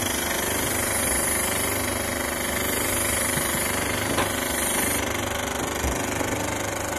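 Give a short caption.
Feli Model 1000 electric airless paint sprayer running steadily, its pump working to feed waterproofing oil under pressure to the spray gun.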